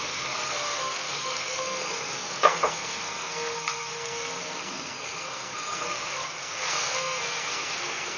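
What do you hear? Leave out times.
Marinated chicken pieces sizzling in hot oil in a frying pan, over a steady hum.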